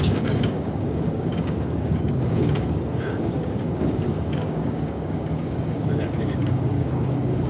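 Volvo bus on the move: a steady engine and road rumble, with quick high squeaks repeating throughout. An engine hum comes through more clearly near the end.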